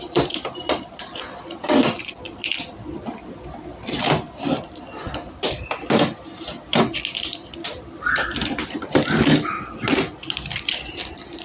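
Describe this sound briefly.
Irregular clicks and clacks, with occasional rustling and tearing, from a new printer and its paper and plastic being handled.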